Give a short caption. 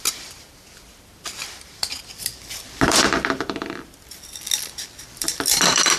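Scissors cutting through a thin wooden strip.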